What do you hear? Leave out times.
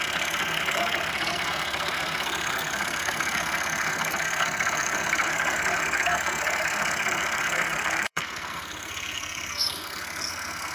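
Tractor diesel engine idling steadily.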